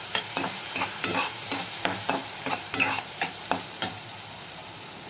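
Chopped onions frying in oil in a non-stick pan, with a steady sizzle, while a spatula stirs them in quick scraping strokes against the pan; the strokes thin out about four seconds in.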